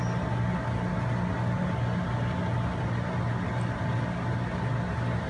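Outdoor condenser unit of a Kolin split air conditioner running: a steady low compressor-and-fan hum with a regular throb, about two pulses a second.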